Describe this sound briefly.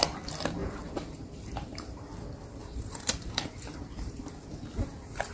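Dog chewing boiled chicken, with a few sharp crunches.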